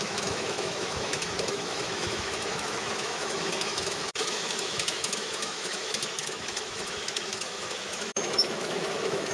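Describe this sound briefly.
Miniature ride-on train running along its small-gauge track, a steady rumble and clatter of wheels on rail.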